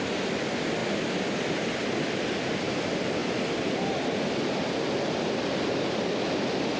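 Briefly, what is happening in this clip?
Waterfall pouring into its pool, a loud, steady rush of falling water; the fall is running high with a lot of water.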